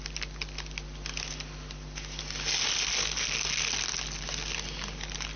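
Plastic piping bag crinkling and rustling as gloved hands squeeze whipped soy wax out through its nozzle, with many small crackles and a louder stretch of rustling around the middle.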